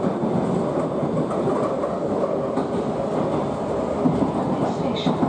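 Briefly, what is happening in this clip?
London Underground 1973 Stock Piccadilly line train pulling away with its doors shut: the traction motors whine, rising in pitch as it picks up speed.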